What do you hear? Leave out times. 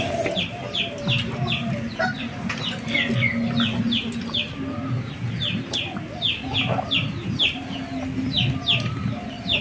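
Chickens clucking, mixed with runs of quick, short, high chirps and a few sharp clicks.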